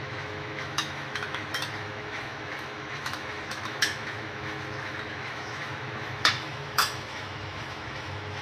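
A spoon clinking and scraping against a small glass bowl while scooping out ginger-garlic paste: a few light clicks, the two loudest about six and a half seconds in, over a steady low hum.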